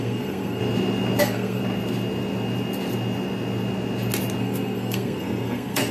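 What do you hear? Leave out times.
A metal ladle clinking now and then against a stainless-steel pot and a ceramic plate as noodle soup is served out, about ten short clinks spread over the stretch. A steady hum runs underneath.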